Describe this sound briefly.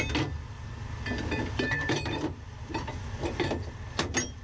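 Heavy truck engine idling steadily.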